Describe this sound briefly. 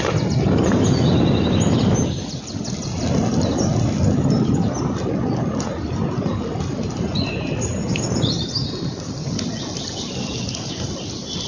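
Birds chirping repeatedly over a steady outdoor background.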